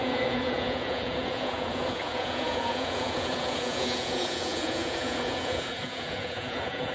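Loaded iron-ore gondola cars of a long freight train rolling past close by: a steady rumble and rattle of steel wheels on the rails, with a few faint steady whining tones over it.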